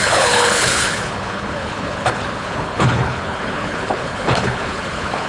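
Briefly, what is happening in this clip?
Tigercat log loader's diesel engine running steadily while its grapple handles tree-length logs.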